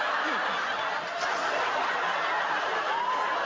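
Studio audience laughing, a loud, sustained wave of laughter from many people.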